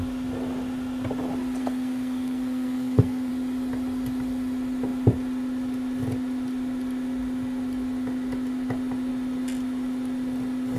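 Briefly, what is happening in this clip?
A steady low hum, one unchanging tone.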